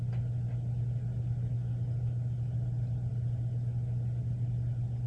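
A steady low hum with faint hiss above it, and a couple of faint clicks just after the start.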